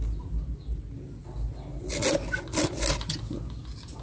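Knife sawing through a giant orchid (Grammatophyllum speciosum) pseudobulb, a few short faint rasping strokes about two to three seconds in.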